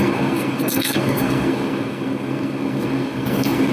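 Sheet of paper being handled for gluing: short crinkles at the start and about a second in, then faint rustling over a low steady hum.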